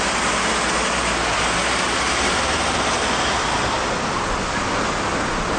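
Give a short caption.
Urban street traffic.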